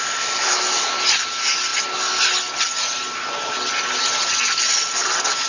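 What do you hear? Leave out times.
High-pressure washer jet spraying water onto a scooter's plastic body panels: a steady hiss of spray over the washer's motor hum.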